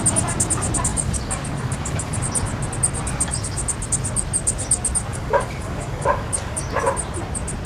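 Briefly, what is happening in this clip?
Cricket chirping in fast, even, high-pitched pulses without a break.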